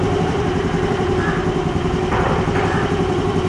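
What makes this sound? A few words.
scooter engine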